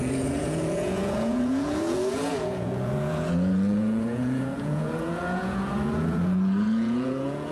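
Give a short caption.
Sports car engines revving hard under acceleration, the pitch climbing through each gear and dropping at each shift, over and over as cars pull away. A stretch of loud rushing noise comes early on, between the runs.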